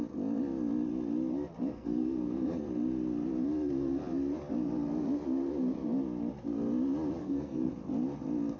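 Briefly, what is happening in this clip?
A 300 cc two-stroke enduro motorcycle engine being ridden, its pitch rising and falling constantly with the throttle.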